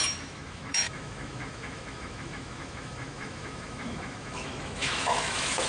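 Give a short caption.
Two sharp metal knocks of utensils on a flat-top griddle.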